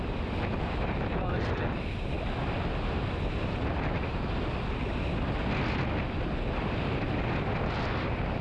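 Strong wind buffeting an action camera's microphone as a kiteboard planes across the water, a steady rushing noise with the hiss of water under the board.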